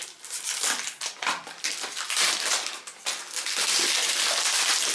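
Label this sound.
plastic wrapping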